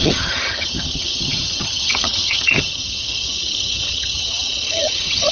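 Steady, high-pitched chorus of insects shrilling, with a few sharp clicks about halfway through.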